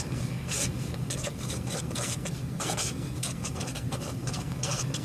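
Black felt-tip marker writing on paper: a quick, irregular run of short scratching strokes as symbols are written out.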